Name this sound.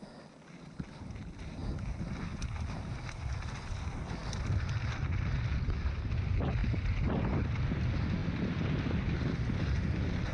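wind noise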